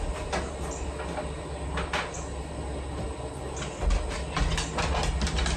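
Light clicks and knocks of small household items being picked up and set down on a wooden coffee table, over a steady low rumble.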